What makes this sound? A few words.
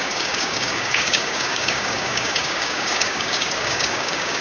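rain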